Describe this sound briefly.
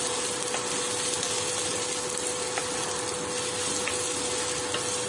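Garlic, ginger and sliced shallots sizzling in oil in a nonstick pan on an induction cooktop, with a steady hum from the cooktop. A wooden spoon knocks lightly against the pan now and then during stirring.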